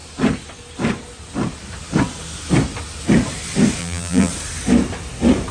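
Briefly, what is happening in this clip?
Steam locomotive pulling away with its train.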